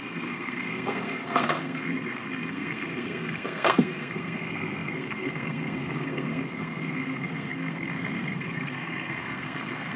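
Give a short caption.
Steady hum and water bubbling of a saltwater reef aquarium's pumps and water circulation.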